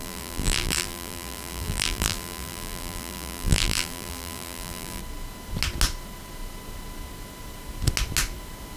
Sound effects > Objects / House appliances
Flashlight Switch (On/Off)
Sounds of the switch on a Maglite being turned on and off Recorded with a cheap USB microphone, so there's noise and interference in the background
button, click, clicking, flashlight, press, switch